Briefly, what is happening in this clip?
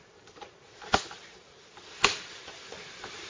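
Handling noise.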